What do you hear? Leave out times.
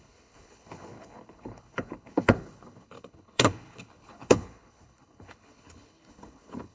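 Plastic rear sill trim panel of a Toyota RAV4's cargo area being wiggled and pulled up, its retaining pins and clips popping loose. Several sharp plastic clicks and knocks.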